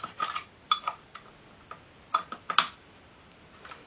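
Sharp metallic clicks and clinks from a Stanley SC16 circular saw's arbor nut, blade and guard as the nut is worked with the spindle lock held, trying to loosen it. The clicks come in three short clusters.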